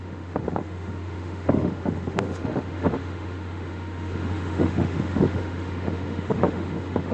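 Wind buffeting the microphone in irregular gusts, strongest near the end, over a steady low hum.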